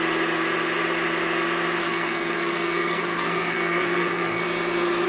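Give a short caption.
Cuisinart countertop blender motor running at one steady speed, blending a thin liquid mix of cream, sweetened condensed milk and whiskey; an even whirring hum that holds one pitch throughout.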